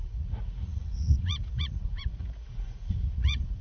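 Lion cubs feeding on a zebra carcass, with low rough tearing and chewing noise. A bird calls in short arched notes over it: three quick notes about halfway through and one more near the end.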